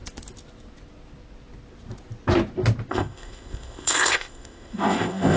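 A metal oil-paint tube being pressed flat between the rollers of a paint-tube squeezer and handled: a few light metallic clicks and crinkles, the loudest a sharp crackle about four seconds in, followed by a short rustle.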